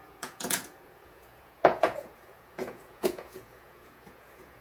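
Light clicks and knocks of a plastic measuring spoon and a baking powder can being handled, the can's lid pressed back on: several separate knocks, the loudest about two seconds in with a brief ring.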